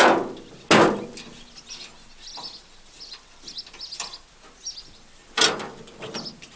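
Two loud metal clanks in quick succession, then lighter knocks and rattles, as a loosened steering wheel and column are pulled and worked free of the dashboard of a rusty car shell. Birds chirp faintly.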